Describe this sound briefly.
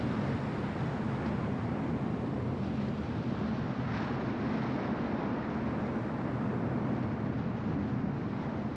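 Ocean surf on a beach: a continuous rush of waves.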